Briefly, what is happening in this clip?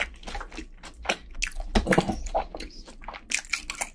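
Close-miked eating sounds: crunchy bites and chewing of crispy fried chicken and saucy rice cakes. A continuous run of crackles, with several louder crunchy stretches spread through.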